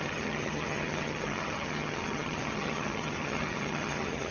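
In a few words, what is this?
vehicle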